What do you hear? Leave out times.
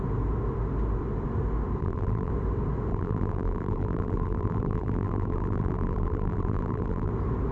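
Steady cabin noise inside an Airbus A220-300 in flight: the even drone of rushing air and its Pratt & Whitney PW1500G geared turbofan engines, with no change in pitch or level.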